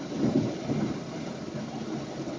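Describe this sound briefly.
Car interior noise while driving slowly.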